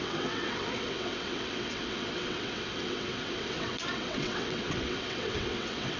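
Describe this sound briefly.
Wire stripper snipping through the insulation of 14-gauge solid copper wire.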